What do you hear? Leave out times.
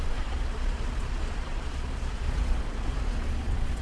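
Passenger boat under way: its engine running steadily and water rushing past the hull, with wind buffeting the microphone in uneven gusts.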